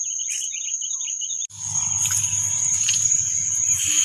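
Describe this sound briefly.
Rural morning ambience dominated by an insect trilling in one steady, high-pitched tone, over a low rumble.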